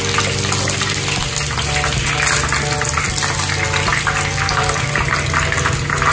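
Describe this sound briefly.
Hot oil in a frying pan sizzling and crackling steadily around pieces of chicken wing during the first, gentler fry of a double fry.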